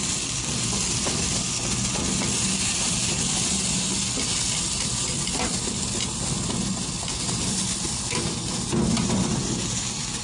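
Green beans sizzling steadily in a hot cast-iron skillet as they are tossed with metal tongs. A few sharp clicks of the tongs on the pan are heard, and a louder knock comes near the end.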